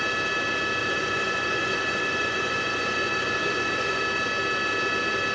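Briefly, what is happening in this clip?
Helicopter engine and rotor noise heard from on board: a steady turbine whine of several high tones over a constant rush, unchanging throughout.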